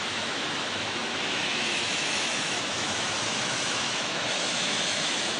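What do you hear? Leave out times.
Steam locomotive C61 20 hissing and exhausting steam as it moves slowly, a steady rushing noise with several louder surges.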